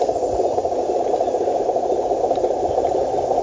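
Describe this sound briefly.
Steady whirring noise of small RC trucks' electric motors and gearboxes driving slowly, even and unchanging throughout.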